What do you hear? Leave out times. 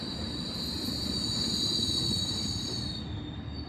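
Metrolink passenger train rolling slowly past at close range.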